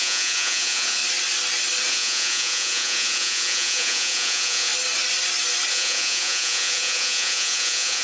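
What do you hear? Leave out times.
Iroaster600 drum coffee roaster running steadily: a constant motor and fan hum with a hiss, and green coffee beans tumbling in the turning drum.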